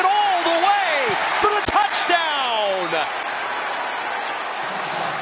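A voice shouting excitedly in high, bending cries over stadium crowd noise, with a few sharp clicks and a long falling cry about two and a half seconds in. After that only the crowd's steady noise remains.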